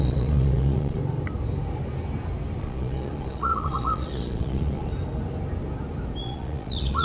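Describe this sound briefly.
Outdoor birdsong.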